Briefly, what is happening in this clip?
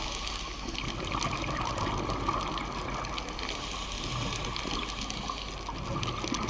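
Muffled underwater sound heard through a diving camera's housing.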